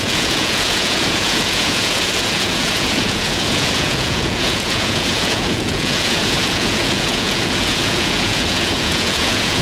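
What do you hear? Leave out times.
Heavy rain drumming on a car's roof and windshield, heard from inside the car as a steady, dense hiss.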